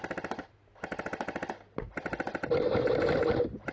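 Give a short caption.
Electric airsoft rifle (AEG) firing on full auto.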